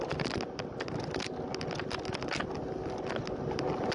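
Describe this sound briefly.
Lime electric scooter in motion.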